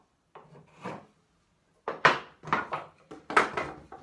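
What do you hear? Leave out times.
A hand chisel paring timber, trimming the tenon of a corner bridle joint.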